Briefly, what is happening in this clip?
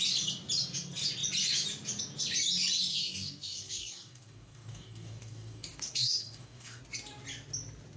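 A flock of caged lovebirds chattering.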